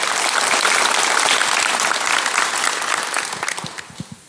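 Audience applauding, a dense patter of many hands clapping that thins out and dies away in the last second.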